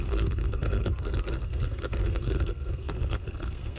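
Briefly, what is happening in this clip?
A bicycle rolling along a dirt path, heard through a loosely mounted GoPro: a steady low rumble with many small rattling clicks from the loose camera mount.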